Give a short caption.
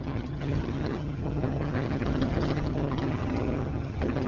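Wind buffeting the camera microphone while a mountain bike descends a downhill track at speed, a loud, steady rush of noise with a low rumble from the ride.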